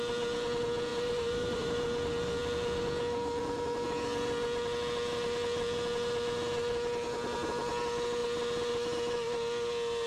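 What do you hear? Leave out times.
Motorcycle engine held at high, steady revs through a long wheelie.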